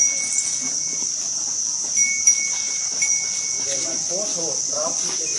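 Steady high-pitched insect drone, with a thinner high tone coming and going over it. Faint voices join about four seconds in.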